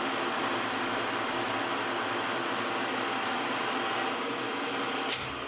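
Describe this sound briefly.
Large metal lathe running, its motor and gearing giving a steady hum with several whining tones.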